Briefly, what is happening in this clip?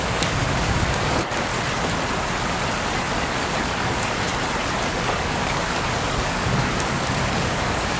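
Steady rain: an even hiss with a few scattered light ticks.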